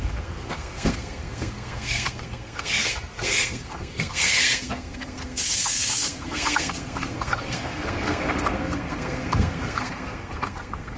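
A red rubber strip is pressed and slid along the rim of a clear plastic rowing-machine water tank, making scattered rubbing and scraping noises with small clicks. Several short hissing swipes come in the first half, and a louder one comes about five and a half seconds in.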